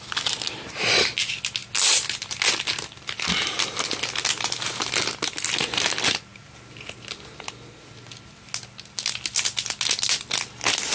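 Mail packaging being crinkled and torn open by hand, in quick irregular bursts of crackling with the loudest rip a little over one and a half seconds in. It goes quiet for about two seconds past the middle, then the crinkling starts again.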